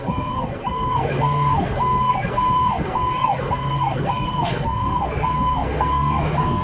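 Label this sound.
siren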